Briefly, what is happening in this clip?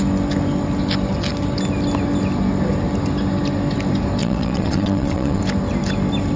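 A cat licking a creamy treat from a squeeze tube: irregular small wet clicks of tongue and lips, over a steady low hum.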